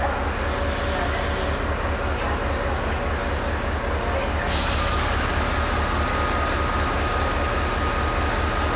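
Diesel engine of a Class 68 locomotive, a Caterpillar C175-16 V16, running at idle with a deep rapid throb. About four and a half seconds in, a steady high whine joins and the sound gets a little louder.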